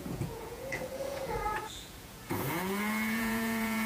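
Electric mixer grinder switched on a little past halfway: its motor hum rises quickly in pitch and then runs steadily as it grinds poppy seeds in a small steel jar. Before that come a few faint light knocks as the jar is set on the base.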